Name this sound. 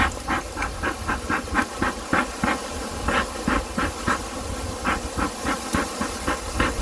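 bee smoker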